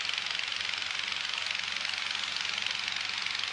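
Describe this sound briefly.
Hot-air balloon inflator fan with a gas engine running steadily, blowing air into the envelope.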